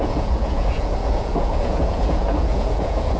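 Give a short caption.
Nilgiri Mountain Railway train running along its metre-gauge track: a steady, muffled rumble of wheels on rails.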